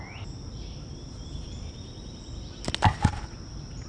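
A short clatter of sharp wooden knocks about three seconds in, one much louder than the rest, as an improvised deadfall trap's board drops onto its sticks. Steady high insect buzz underneath.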